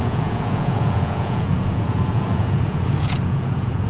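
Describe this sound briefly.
Car engine and road noise heard from inside the cabin.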